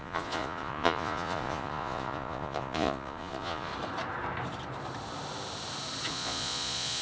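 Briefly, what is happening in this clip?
Grizzly 2x42 belt grinder grinding a steel wrench against its abrasive belt: a rough, hissing grind of metal on the belt.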